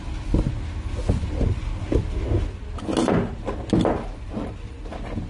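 Short clicks and knocks of wires, connectors and a switch being handled on a workbench amplifier setup as it is switched on, the two loudest a little past the middle, over a steady low hum.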